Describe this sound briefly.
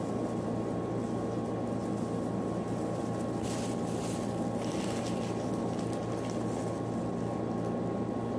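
Steady mechanical hum with several constant tones, with faint rustles and clicks of plastic-gloved hands folding sambusa pastry sheets.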